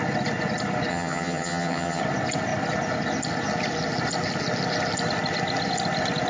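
A steady, finely pulsing drone, as from a motor running nearby, with a faint high tick about once a second and a fast run of high chirps near the end.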